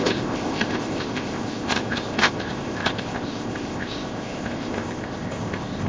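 Whiteboard eraser wiping a whiteboard: faint rubbing with scattered light taps and clicks, the strongest around one and a half to two seconds in.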